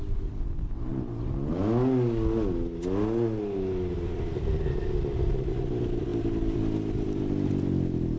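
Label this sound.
motorcycle exhaust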